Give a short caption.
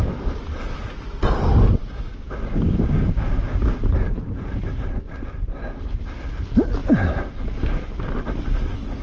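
Transition Spire mountain bike descending a rough trail: continuous tyre rumble and rattling, broken by repeated sharp knocks from hits and landings.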